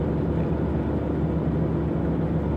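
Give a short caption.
12-valve Cummins 5.9 L inline-six turbo diesel running at a fairly steady speed under way, heard from inside the pickup's cab, with a low drone that pulses evenly.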